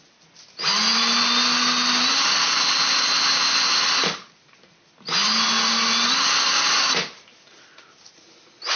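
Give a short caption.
Cordless drill spinning a brass plane adjuster wheel in its chuck while it is buffed with a cloth, run in repeated trigger pulls.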